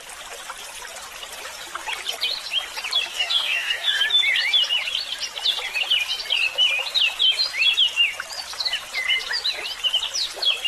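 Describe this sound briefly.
Rapid, faint, high crackling chirps from inside a great tit nest box where eggs are hatching, coming in bursts over a steady hiss.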